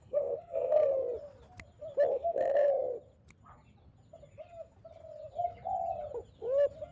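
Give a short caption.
Spotted dove (tekukur) cooing.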